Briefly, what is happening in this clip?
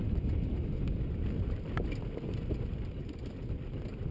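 Onboard sound of a Honda CRF450R single-cylinder four-stroke dirt bike riding a rough dirt track, its engine running under heavy wind buffeting on the microphone. A few sharp knocks break through now and then.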